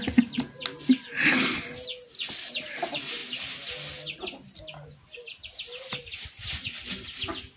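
Chickens clucking now and then, with the clicks and scrapes of a plastic spoon in a plastic bowl.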